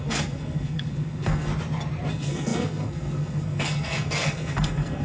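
Dishes and utensils knocking, with two sharp clacks about one and a half seconds in and near the end, over a steady low hum.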